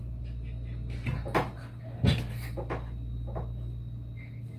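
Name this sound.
clinks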